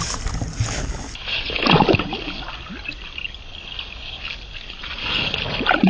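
Water sloshing and splashing in an ice-fishing hole as a bass is slipped back in and a hand reaches into the water, with two louder moments, about one and a half seconds in and near the end.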